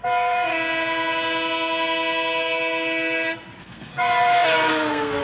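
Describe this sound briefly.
Indian Railways WDM3D diesel locomotive sounding its air horn in three long blasts as it approaches.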